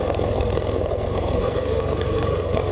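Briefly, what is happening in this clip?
Old motorcycle's engine running steadily while the bike is ridden along, heard close up from a camera mounted on the bike.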